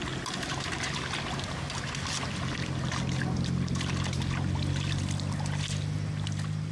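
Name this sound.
bird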